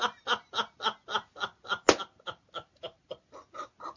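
A man laughing in a long run of short, even bursts, about four a second, with one sharper burst about halfway through, the bursts growing fainter near the end.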